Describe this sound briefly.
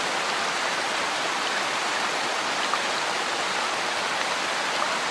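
Steady rain falling on banana leaves and dense leafy crops: an even, unbroken hiss with faint scattered drop ticks.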